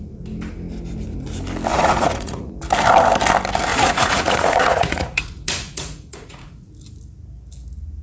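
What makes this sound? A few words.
pebbles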